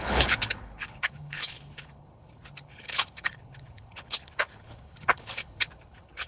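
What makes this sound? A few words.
wood boards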